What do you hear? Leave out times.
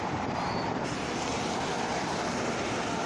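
Road traffic passing, a steady rush of tyres and engines.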